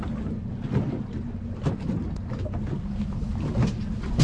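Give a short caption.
Fishing boat's motor idling with a steady low hum under a wash of wind and sea noise, with scattered short knocks throughout.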